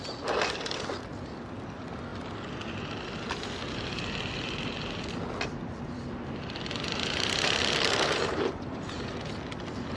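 A vintage Tamiya Hornet RC buggy's brushed 540 electric motor and gearbox whining as it drives, the whine swelling and fading with throttle and distance, loudest near the end as it comes close. A sharp knock about half a second in.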